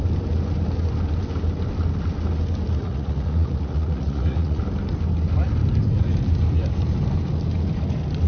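Road noise inside a moving car: a steady low drone from the tyres and engine with a hiss of air over it. It cuts off abruptly about eight seconds in.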